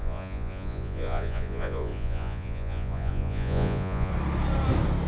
Kangding Rd., Wanhua Dist., 台北市 - Roadside
Wanhua District, Taipei City, Taiwan, 31 October 2012